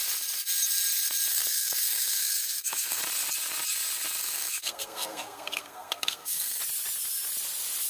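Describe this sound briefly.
Drill press with a twist bit boring through a thick steel disc: a steady high hiss of the bit cutting, in several stretches that stop and change abruptly.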